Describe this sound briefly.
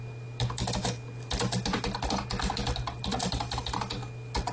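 Typing on a computer keyboard.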